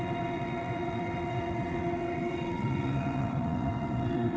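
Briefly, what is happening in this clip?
Cabin noise of a transport helicopter in flight: a steady turbine whine with several high tones over a dense low rumble of rotor and airflow.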